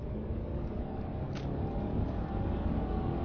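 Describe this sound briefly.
Mercedes-Benz C-Class driving with the windows down: engine and road noise.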